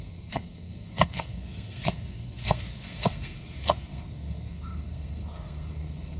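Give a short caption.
Kitchen knife chopping green onions on a wooden cutting board.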